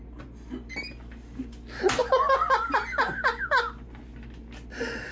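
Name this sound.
laughter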